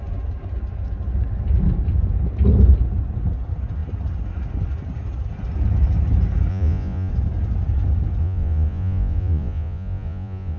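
Steady low rumble of a vehicle driving slowly along a street, with a short louder bump about two and a half seconds in.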